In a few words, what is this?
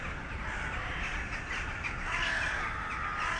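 crow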